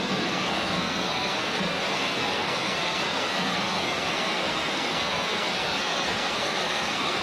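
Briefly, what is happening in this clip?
Heavy rain falling steadily on a corrugated metal roof, an even rushing patter.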